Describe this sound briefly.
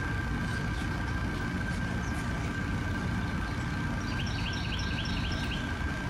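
Outdoor backyard ambience.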